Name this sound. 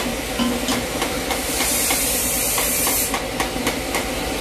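hammer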